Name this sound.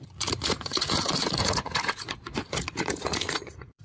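paper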